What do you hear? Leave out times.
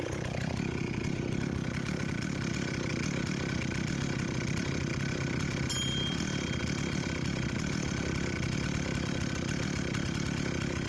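Gas chainsaw coming off the throttle after a cut and settling into a steady idle.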